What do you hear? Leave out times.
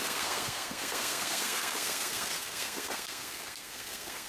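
Sleeping bag rustling in repeated surges as a person shifts and pulls it up around himself on a cot, with small clicks scattered through it.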